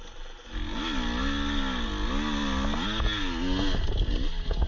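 Husqvarna TE 250i two-stroke enduro engine revved up and down repeatedly, the pitch rising and falling several times, as the bike works at a steep rocky climb. Near the end come a few sharp knocks and clatter.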